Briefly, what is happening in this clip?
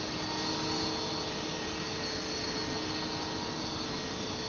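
E-sky Belt CP electric radio-controlled helicopter hovering: a steady whine of the electric motor and gears over the whoosh of the spinning rotor blades, holding an even pitch and level throughout.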